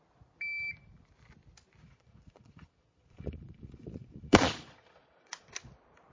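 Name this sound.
rifle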